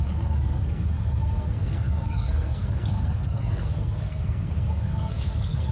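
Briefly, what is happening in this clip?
Short high-pitched animal chirps, four or five of them, over a steady low rumble.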